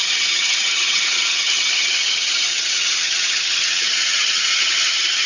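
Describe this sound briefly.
Cam-driven automaton writing machine turned by hand as its marker draws on paper.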